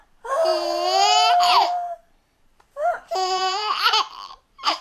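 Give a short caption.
Eight-month-old baby laughing and squealing in a string of short high-pitched bursts.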